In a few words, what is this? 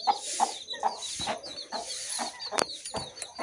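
chicken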